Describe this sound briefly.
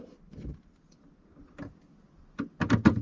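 Hands working wires and cables into an EcoFlow Power Kit distribution panel: irregular small plastic clicks and taps from the terminal clamps and connectors, with the rustle and rub of cables being handled.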